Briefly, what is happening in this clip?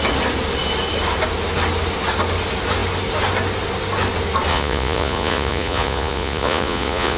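DB class 23 steam locomotive 23 023 standing with steam hissing steadily, over a steady low hum and occasional light clicks.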